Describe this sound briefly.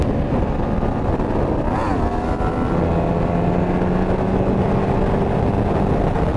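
Kawasaki Ninja H2 supercharged inline-four running at freeway speed under a heavy rush of wind.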